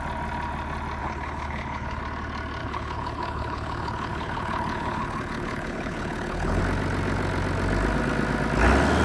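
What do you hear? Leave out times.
Perkins Sabre M215 six-cylinder turbocharged marine diesel running steadily at idle on a test stand.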